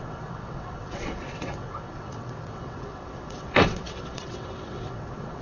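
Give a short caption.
Small clicks of copper-plated steel euro cent coins snapping onto a bar magnet and onto each other.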